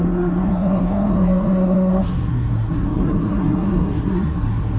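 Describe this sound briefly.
Subaru WRX STI's turbocharged flat-four with an aftermarket Invidia exhaust, heard from inside the cabin at autobahn speed over road and tyre noise.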